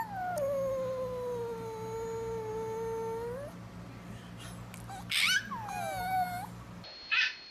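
Maltese dog howling: one long howl that slides down in pitch and then holds steady for about three seconds. A shorter, falling howl follows a couple of seconds later.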